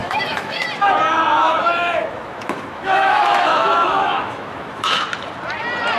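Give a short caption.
Baseball crowd calling out and cheering, many voices overlapping and swelling in loud stretches, with a couple of sharp knocks among them.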